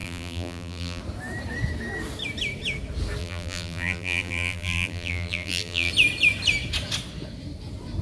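Small birds singing in the trees: clusters of quick, repeated high chirping notes, loudest in the second half.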